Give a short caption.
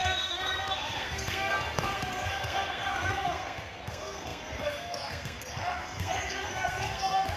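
Basketball game in a gym: a ball bouncing and players' feet on the hardwood court, under continuous overlapping shouts and chatter from players and spectators, echoing in the large hall.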